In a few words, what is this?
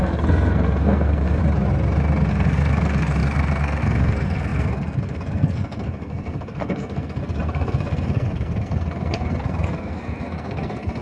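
tractor engine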